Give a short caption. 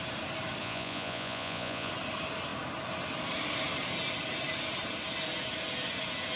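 Steady din of metalworking machinery running.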